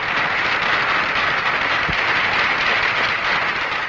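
Spectators applauding: a steady, dense patter of clapping that fades away near the end.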